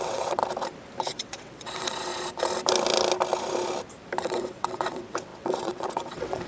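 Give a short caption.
Hand scrubbing on the bare steel floor pan.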